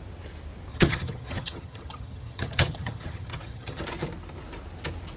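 Thin wooden model-kit sheets and small parts clicking and clattering as they are handled, with two sharper clacks about a second in and near the three-second mark.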